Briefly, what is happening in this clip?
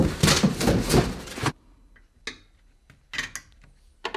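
Unpacking and assembling a Runner N1 2.5 treadmill.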